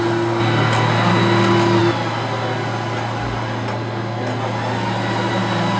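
Océ XT550 flatbed printer running while printing: a steady mechanical whir over a low hum, with a thin high whine, as the print carriage travels across the bed. A low tone cuts off about two seconds in.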